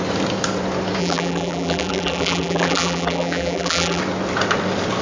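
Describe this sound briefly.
Irregular plastic clicks and taps of an HP Pavilion laptop keyboard being handled and pressed down into the chassis, over a faint steady hum.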